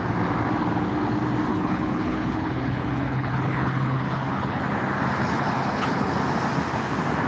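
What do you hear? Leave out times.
Steady urban road traffic noise.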